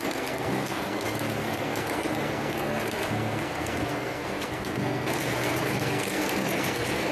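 Williams O-gauge GG1 locomotive and passenger cars running on three-rail track: a steady rolling rumble with many small clicks from the wheels, and a low motor hum that comes and goes.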